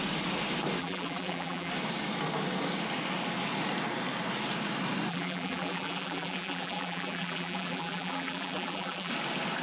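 Corn tortilla frying in a skillet of shallow hot cooking oil, a steady sizzle as it is held folded in half to set into a crunchy taco shell.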